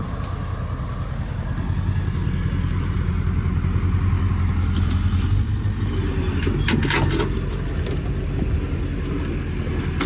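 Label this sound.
tow truck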